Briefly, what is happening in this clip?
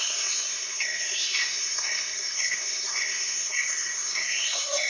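A nature soundscape of insects and birds: a steady high insect drone underneath, bird calls in runs of quick repeated notes and short downward chirps, and three long runs of loud pulsed calls.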